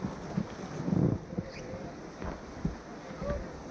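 River current rushing and splashing against the rafts, with wind buffeting the microphone; a louder burst of splashing about a second in.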